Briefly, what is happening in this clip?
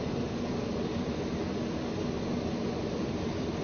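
Twin jet engines of a Cessna Citation business jet idling, heard from inside the cockpit as a steady, even noise with a low hum.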